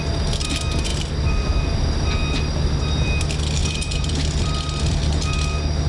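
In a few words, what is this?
warning alarm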